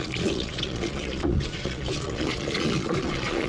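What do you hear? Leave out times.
Water from a garden hose spraying and splashing onto a red ride-on lawn mower as it is washed down, a steady hiss and patter.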